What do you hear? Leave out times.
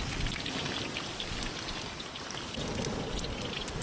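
Fritters of gram-flour batter deep-frying in a kadai of hot oil: steady sizzling and crackling.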